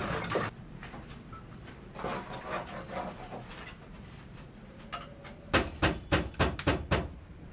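A hand tool scraping against a lightweight concrete block wall, with more scratching a couple of seconds in. Near the end comes a quick run of about seven sharp knocks, the loudest sound.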